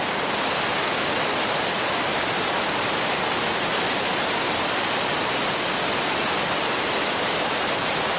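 Creek below Wahkeena Falls cascading over rocks: a steady, loud rush of falling water.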